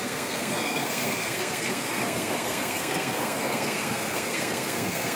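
Carrot washing and grading machinery running: a rotating drum washer and conveyor line making a steady, even rumbling clatter.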